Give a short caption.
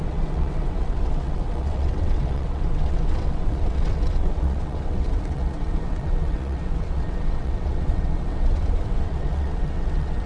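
Land Rover Defender 90's 2.2-litre four-cylinder turbodiesel pulling the vehicle along at a steady speed, heard from inside the cabin as an even low drone mixed with road and wind noise.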